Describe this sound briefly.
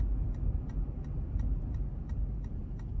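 Car driving, heard from inside: a steady low rumble of engine and tyre noise.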